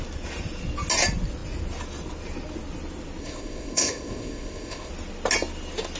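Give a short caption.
Stainless steel mixing bowl knocking and clinking as mawa dough is pressed and kneaded by hand in it.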